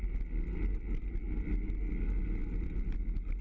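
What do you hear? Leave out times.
Steady, loud rumbling noise of a mountain bike descent heard from a camera riding along: wind on the microphone and the bike rattling over a dirt forest trail.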